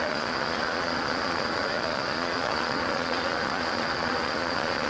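Passenger train coaches rolling along the track: a steady rumble of wheel and rail noise with a thin, high whine over it.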